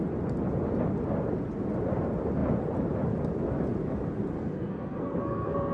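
Steady low rumbling noise, like a storm or wind soundscape. About four and a half seconds in, a few held steady tones join it.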